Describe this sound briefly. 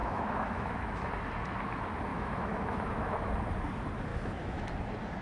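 Steady low rumble and hiss of outdoor background noise.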